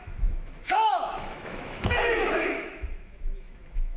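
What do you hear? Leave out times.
A group of karateka performing techniques in unison.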